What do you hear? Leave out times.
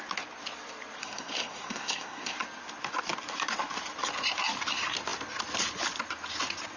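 Wiring harness and its plastic loom being handled and pushed into place by hand.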